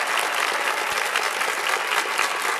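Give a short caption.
Studio audience applauding, a dense, steady run of many hands clapping.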